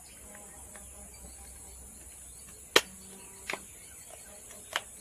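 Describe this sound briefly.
A few sharp clicks and taps from a smartphone in a protective case being handled.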